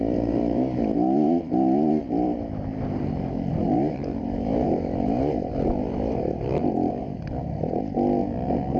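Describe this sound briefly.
Dirt bike engine heard from the rider's chest, revving up and down as the bike accelerates and shifts along the track.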